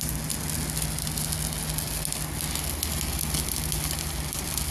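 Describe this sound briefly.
Dry brush burning in a metal drum fire pit.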